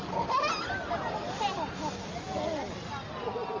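Children's voices, high-pitched calls and chatter rising and falling in pitch, without clear words, with a brief hiss a little past the middle.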